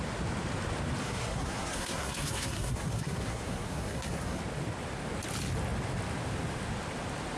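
Wind buffeting the microphone over choppy sea water, with a hooked black sea bream splashing at the surface: a cluster of splashes about two seconds in and another around five and a half seconds.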